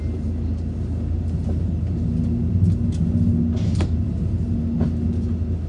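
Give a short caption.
City bus running, heard from on board.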